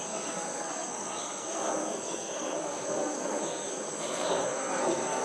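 Steady high-pitched insect drone over a low background murmur.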